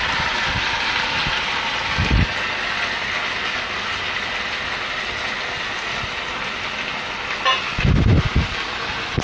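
Onion-tomato masala with ground spices sizzling steadily in hot oil in a pan. About seven and a half seconds in come a few knocks and a sharp click, and in the last seconds a spatula stirs and scrapes the masala in the pan.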